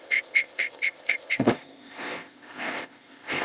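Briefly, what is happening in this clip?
Poppet valve being lapped into its seat in a motorcycle cylinder head with grinding paste: irregular gritty scraping strokes in bursts.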